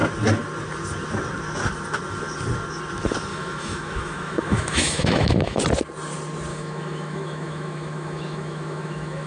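Scattered clicks and small knocks, then a loud burst of rustling and bumping a little past halfway, over a steady low hum.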